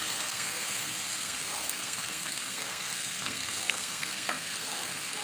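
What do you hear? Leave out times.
Vegetable fritters (bakwan) deep-frying in hot oil in a wok.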